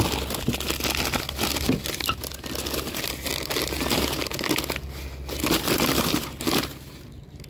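Crumpled newspaper rustling and crinkling as it is handled and pulled apart, with a few sharp clicks about one and a half seconds in; it dies down near the end.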